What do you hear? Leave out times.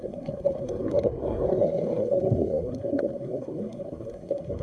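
Muffled underwater rumble picked up through a camera's waterproof housing.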